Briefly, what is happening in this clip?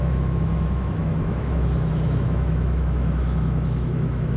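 Sport-fishing boat's engine running steadily at trolling speed: a low, even drone with a steady rushing hiss over it.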